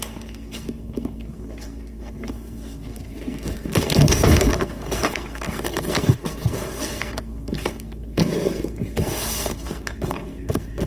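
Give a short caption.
Christmas wrapping paper being handled, crinkling and rustling in bursts.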